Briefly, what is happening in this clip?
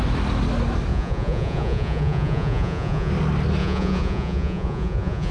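Road traffic passing close by: a steady loud engine rumble from a large vehicle and motorbikes going past.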